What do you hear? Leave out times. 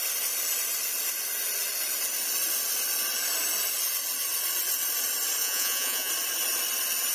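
Stand-mounted electric diamond core drill boring wet into a concrete road slab, its motor and bit running steadily with a high-pitched grinding whine.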